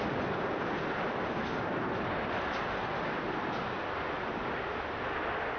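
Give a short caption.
Boeing 767-300ER's GE CF6 jet engines during the landing rollout.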